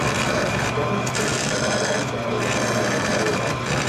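Vertical bandsaw running with its blade cutting sheet aluminum, over a steady motor hum. The scraping cutting noise swells and eases off several times as the piece is pushed through the blade.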